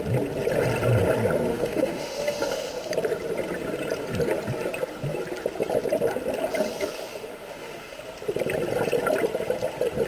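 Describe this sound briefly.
Scuba diver breathing through a regulator underwater.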